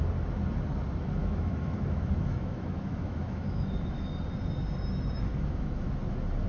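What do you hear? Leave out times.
Mercedes-Benz OC500LE bus with its M447hLAG six-cylinder turbocharged CNG engine, heard from inside the cabin while driving: a steady low engine drone with road noise.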